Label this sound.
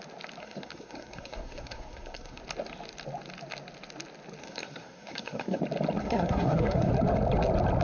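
diver bubbles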